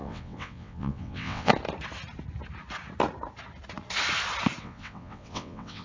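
Tennis rally: sharp racket-on-ball hits and ball bounces ring out several times, the loudest a little under two seconds in. About four seconds in comes a brief scraping hiss of tennis shoes sliding on the sandy court as a player lunges for a low ball, followed by another hit.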